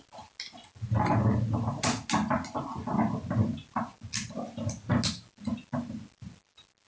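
K'nex plastic rods and connectors being handled and snapped together, a few sharp clicks among soft rattling and rubbing of the plastic parts.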